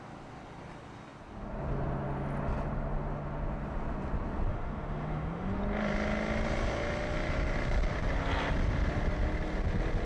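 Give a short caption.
Jaguar F-Type Project 7's supercharged V8 driving with the roof off, wind rushing over the open cabin.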